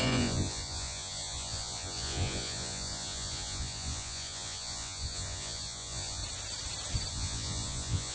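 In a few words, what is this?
cow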